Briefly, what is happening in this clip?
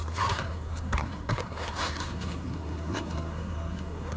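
Asphalt roof shingles being handled and fitted: rough scraping of the gritty shingles, with many sharp knocks and clicks, some in quick clusters.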